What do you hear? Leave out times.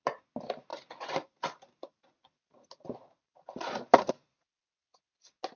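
Hands handling a cardboard CPU retail box and its inner bracing: irregular light clicks, taps and scrapes.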